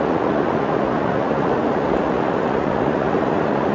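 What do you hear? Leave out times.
Steady, even roar of ocean surf on a beach, with no breaks or separate wave crashes.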